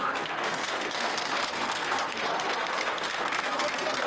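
Audience applauding: many hands clapping in a dense, steady patter.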